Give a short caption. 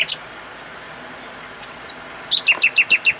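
Nightingale singing.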